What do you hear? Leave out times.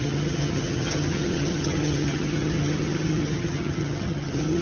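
Mercedes-Benz OM-924 LA four-cylinder inline turbodiesel of an OF-1722M bus running under way.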